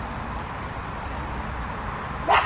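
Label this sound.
dog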